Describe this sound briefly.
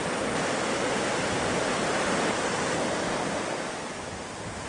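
Ocean surf: a continuous rushing wash of breaking waves.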